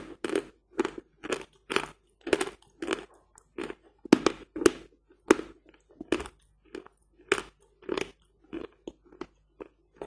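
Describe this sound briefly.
A piece of hard natural lump chalk ('Badger' chalk) being bitten and chewed, crunching close to the microphone.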